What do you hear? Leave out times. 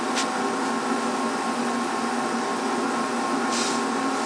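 Steady mechanical hum with several held tones, like a machine running in the room.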